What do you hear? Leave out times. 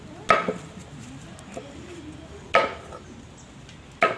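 A machete chopping peeled manioc (cassava) roots on a wooden board.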